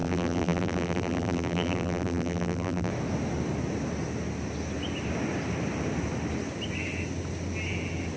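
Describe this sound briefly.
Outdoor ambience: a steady rushing background noise.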